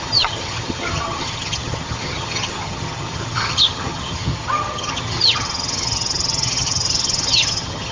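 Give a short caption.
Outdoor birds calling: repeated short chirps that drop sharply in pitch.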